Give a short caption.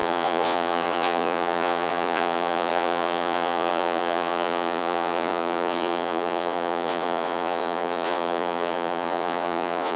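Steady insect drone holding two high, unchanging tones over a constant outdoor background hiss.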